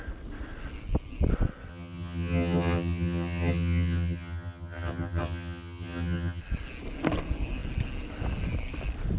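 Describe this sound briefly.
Mountain bike riding fast down dirt singletrack, heard from a camera mounted on the bike: wind rushing over the microphone, with repeated knocks and rattles as the bike hits bumps in the trail.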